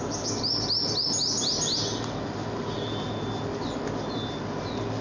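Purple sunbird giving a quick high trill of about ten short down-slurred notes, followed a couple of seconds later by a few faint single chirps.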